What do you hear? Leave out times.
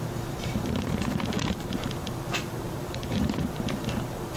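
Close handling noise: scattered light clicks and brief rustles.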